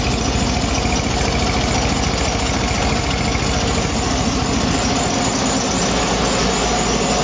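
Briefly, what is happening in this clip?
Detroit Diesel DD15 inline-six truck diesel running on a test stand.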